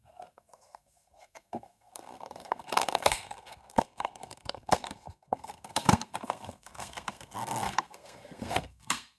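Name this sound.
blister pack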